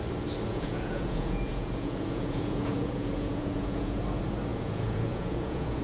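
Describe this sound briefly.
Cabin noise of a 2017 New Flyer XDE40 diesel-electric hybrid bus (Cummins L9 engine, Allison EP40 hybrid drive) under way: steady running and road noise with a constant hum.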